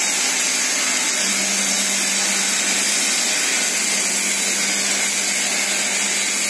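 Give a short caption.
Industrial mixer's head-lift drive running as the mixing head is lowered into the bowl.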